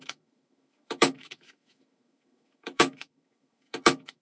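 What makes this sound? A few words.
mallet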